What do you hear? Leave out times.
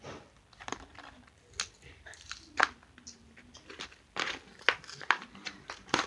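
Clear plastic toy packaging crinkling and tearing as it is worked open by hand, in irregular crackles and snaps.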